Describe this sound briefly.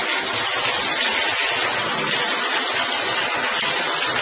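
Water spraying from a handheld shower head into a bathtub.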